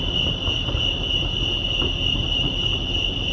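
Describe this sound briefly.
Crickets chirping in a steady, unbroken high-pitched trill.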